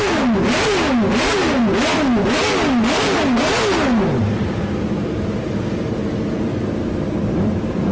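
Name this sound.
motorcycle engine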